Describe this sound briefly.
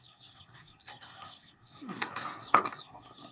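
Chickens clucking, with rapid high chirping going on throughout. Several sharp knocks and clatters of a wooden board and tools being handled on a workbench stand out above it.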